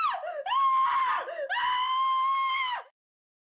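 High-pitched screaming in three long cries, each holding its pitch and then falling away at the end. The screaming cuts off suddenly just after two and a half seconds in.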